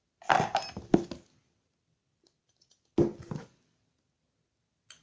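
Small metal spray-gun parts clinking and knocking against each other and the tabletop as they are handled and set down: a quick cluster of knocks about half a second in, another about three seconds in, then a few faint ticks near the end.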